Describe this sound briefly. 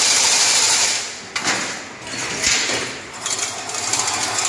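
An automatic chain link fence weaving machine running.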